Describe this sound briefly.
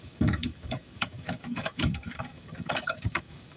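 Hands handling wires and small parts inside a plastic enclosure: irregular clicks, taps and small knocks.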